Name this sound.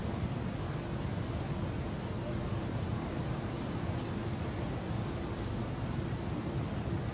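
cricket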